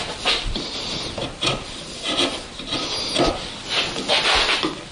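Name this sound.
chisel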